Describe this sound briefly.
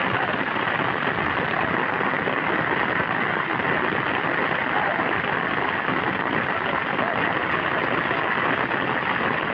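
Rain falling steadily, an even pattering hiss.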